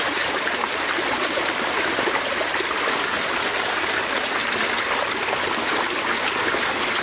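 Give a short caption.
Fast-flowing stream running with a steady, even rush of water.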